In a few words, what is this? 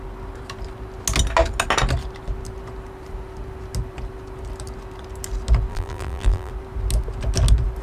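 handling noise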